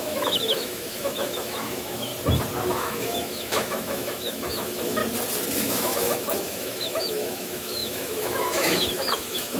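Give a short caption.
Bantam chickens clucking softly and low while dust bathing in dry dirt, with runs of quick, high, short chirps throughout and a few brief scuffing rustles.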